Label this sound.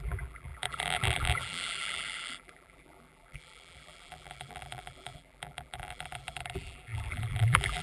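underwater scooter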